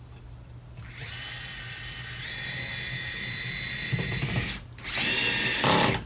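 Cordless drill driving a screw through a metal shelf bracket into a toggle bolt anchor in the wall. A steady motor whine starts about half a second in, rises briefly in pitch as it spins up, and holds for about four seconds before stopping. A second, shorter run follows near the end.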